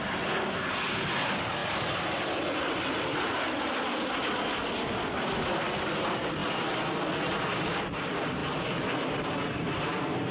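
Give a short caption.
Jet airliner's engines at climb power just after takeoff.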